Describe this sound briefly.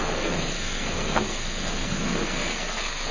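Pressure-washer wand spraying a steady high-pressure jet of water against a car's engine bay, a constant hiss that barely changes in level.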